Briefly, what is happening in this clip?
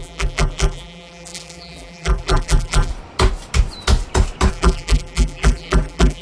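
Hands patting and pressing cauliflower pizza-crust dough flat on parchment paper: runs of quick, crisp pats and taps in bursts.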